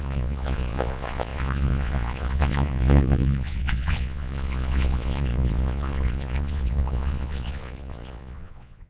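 Kayak moving across open water, with wind rumbling on the microphone and water splashing and trickling in many small sharp ticks; the sound fades out near the end.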